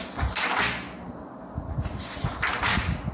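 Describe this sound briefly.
Sheets of A4 paper being handled and counted.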